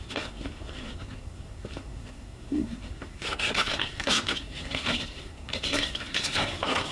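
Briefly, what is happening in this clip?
Scissors snipping through a sheet of paper, cutting out a pattern in runs of short crisp cuts, with the paper rustling as it is handled.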